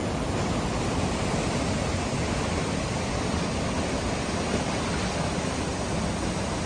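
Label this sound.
river rapids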